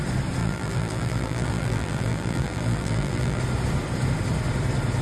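BMW Z3 engine idling with a steady, throaty note.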